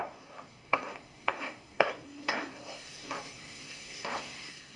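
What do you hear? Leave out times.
Sliced vegetables and sausage stir-frying in oil in a non-stick frying pan: sizzling, with sharp taps and scrapes of a metal slotted spatula against the pan.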